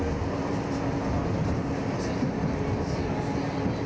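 Running noise inside an AnsaldoBreda Sirio tram in motion: a steady rumble of wheels on rail, with a steady hum under it and a few faint clicks.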